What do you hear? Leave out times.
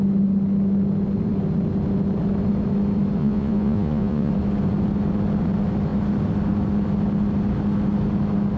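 Brushless electric motor and propeller of an E-flite Clipped Wing Cub RC plane heard from its onboard camera in flight: a steady, loud drone with air rushing past.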